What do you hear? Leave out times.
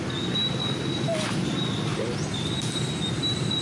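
Outdoor ambience: a steady low rumble, a thin high insect tone that starts and stops several times, and a few faint clicks.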